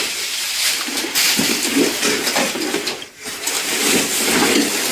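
Bubble wrap and plastic packaging rustling and crinkling as it is handled and pulled from a cardboard box, with a brief lull about halfway through.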